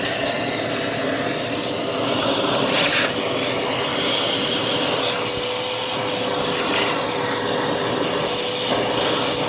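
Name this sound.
vacuum cleaner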